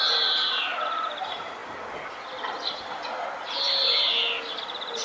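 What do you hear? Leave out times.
Several wild birds singing.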